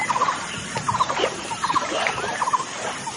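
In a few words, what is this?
deer splashing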